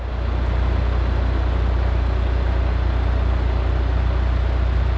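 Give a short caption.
Honda S2000 (AP2) 2.2-litre four-cylinder engine breathing through an ASM I.S.Design aftermarket silencer kit, revved in about six free-revving blips, each rising quickly and falling back slowly.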